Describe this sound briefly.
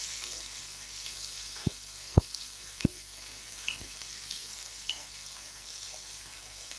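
Sliced onions sizzling in hot oil in a kadai with garlic and dried red chillies.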